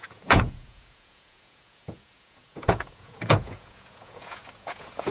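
Knocks and thumps from handling parts inside a car cabin: one heavy thump about half a second in, a short knock about two seconds in, and two more heavy thumps about a second later.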